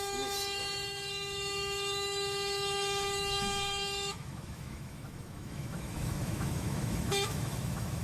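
Truck horn sounded in one steady blast for about five seconds, warning the truck ahead that keeps drifting into the oncoming lane; it cuts off, leaving the truck's engine and road noise, which grow louder, with one short horn tap about seven seconds in.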